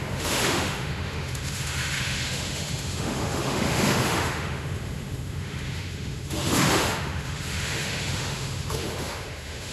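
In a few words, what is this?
waves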